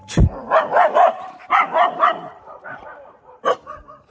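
Free-roaming street dogs barking warning barks in two quick runs of sharp barks, the kind of barking that stops short of attack. A loud thump comes just before the barking, and a single sharp click follows near the end.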